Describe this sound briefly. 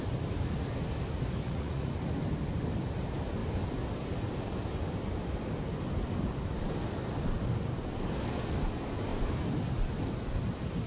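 Ocean surf breaking against a rocky shoreline, with wind buffeting the microphone.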